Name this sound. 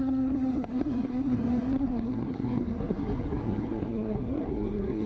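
motorcycle engine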